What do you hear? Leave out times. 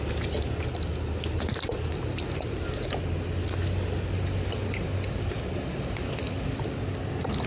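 Footsteps squelching in soft tidal mud, heard as scattered irregular squelches and sharp clicks over a steady low rumble.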